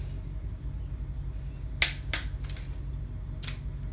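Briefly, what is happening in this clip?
A handful of sharp metallic clicks and clinks as parts and tools are handled on the cylinder head.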